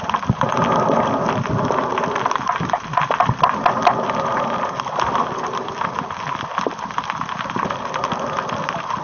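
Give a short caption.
Seawater sloshing and gurgling around a phone in a waterproof case as it goes under, heard muffled from underwater as a steady wash.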